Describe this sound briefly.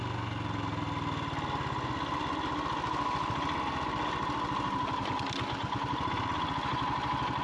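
Royal Enfield Himalayan's single-cylinder engine running while riding.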